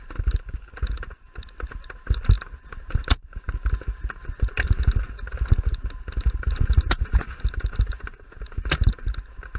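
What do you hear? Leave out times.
Enduro bike riding fast down a dirt forest trail. Wind buffets the mounted camera, and the tyres and frame rattle over the rough ground.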